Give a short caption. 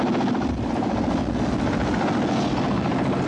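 Tandem-rotor helicopter flying overhead, a steady rotor beat throughout.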